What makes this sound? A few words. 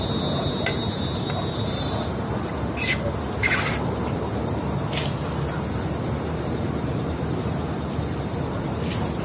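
insect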